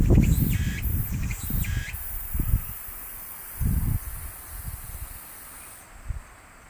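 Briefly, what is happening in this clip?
A cicada calling.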